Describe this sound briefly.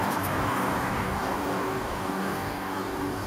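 Steady outdoor background rush that slowly fades.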